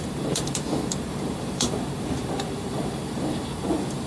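Sharp plastic clicks from a network keystone jack as its wires are pressed home and its parts snap into place: several clicks in the first two seconds, the loudest just under two seconds in.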